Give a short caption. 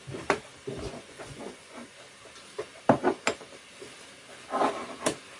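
Kitchen cupboards and drawers being searched through: scattered knocks, clicks and rattles of things being moved about.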